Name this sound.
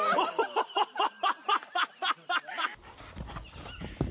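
laughter, horse hooves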